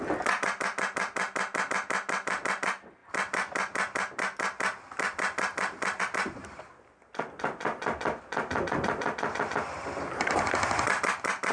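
Airsoft rifle firing on full auto in several long bursts, about ten sharp shots a second, with short pauses between bursts.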